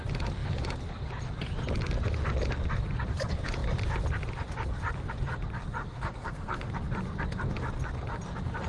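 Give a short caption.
Mountain bike rolling over a bumpy dirt trail: a steady low rumble on the camera microphone with a constant stream of clicks and rattles from tyres and bike. A dog running alongside is panting close by.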